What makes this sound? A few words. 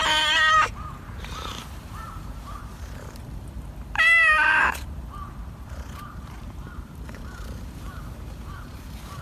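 cat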